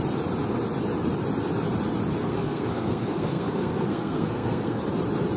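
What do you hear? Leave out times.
Jaswant combine harvester running while its unloading auger pours threshed paddy into a trolley: a loud, steady mechanical noise mixed with the rush of falling grain.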